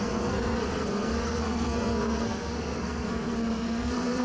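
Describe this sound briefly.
Many flies buzzing together as a swarm: a steady drone with a hum held at one low pitch.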